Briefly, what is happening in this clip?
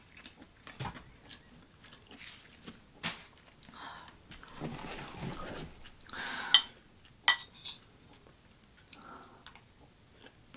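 A person eating fried rice: chewing and biting with soft mouth noises, broken by a few sharp clinks of a metal spoon against a ceramic plate.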